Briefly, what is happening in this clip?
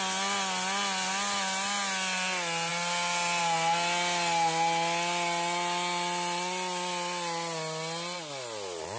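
Stihl two-stroke chainsaw at full throttle ripping a log lengthwise, its engine note wavering slightly under the load of the cut.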